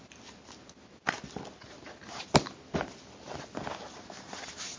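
A small plastic slime container being opened and the slime handled with the fingers: scattered soft clicks and rustles, with one sharp click about two and a half seconds in.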